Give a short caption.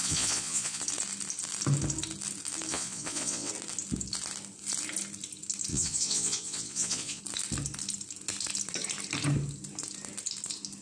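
Ghee sizzling and crackling as it melts in a hot aluminium karahi, with small pops and spits.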